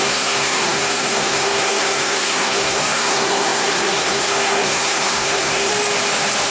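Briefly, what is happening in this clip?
Wet/dry shop vacuum running steadily while sucking spilled water off the floor.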